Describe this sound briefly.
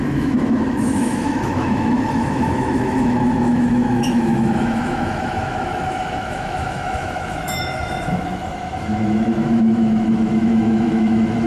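Sendai Subway Tozai Line 2000 series linear-motor train running through a tunnel, heard from inside the leading car: steady wheel and running noise with a drive whine. The whine falls slowly in pitch and eases off.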